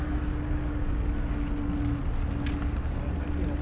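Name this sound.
ambience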